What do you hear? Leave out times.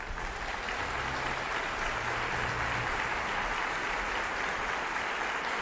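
Audience applauding at the close of an orchestral performance.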